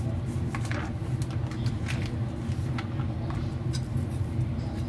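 A steady low hum, with light scattered clicks and rustles from gloved hands blotting a wet rice-paper wrapper with a cloth on a wooden cutting board.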